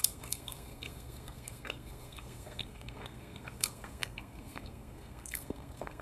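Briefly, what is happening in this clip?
Close-miked mouth sounds of biting and chewing soft, sticky rice cakes (bandal-tteok): scattered small wet clicks and smacks.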